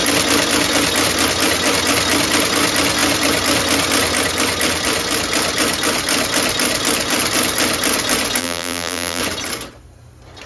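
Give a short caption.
Landis L outsole stitching machine sewing a new rubber lug sole onto a boot, running at a fast, even stitching rhythm.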